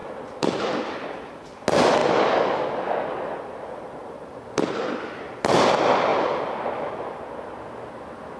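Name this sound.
firework cake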